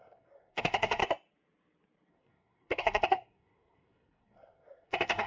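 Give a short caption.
Gecko chirping.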